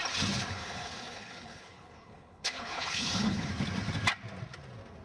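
Chevrolet Monte Carlo SS V8 with a Holley 600 carburettor given two short start attempts: each begins with a sharp click as the starter engages and runs for about one and a half to two seconds. The first fades away, and the second builds and then cuts off suddenly.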